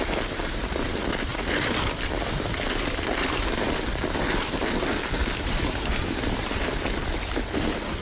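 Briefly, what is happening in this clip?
Mountain bike riding fast down a snow-covered road: steady wind rush on the microphone over a low rumble of tyres rolling on snow, with scattered crackles from the tyres and bike.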